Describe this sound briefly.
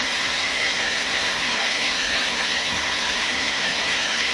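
Band sawmill running steadily as its blade saws lengthwise through a mahogany log, with an even high-pitched tone running through the machine noise.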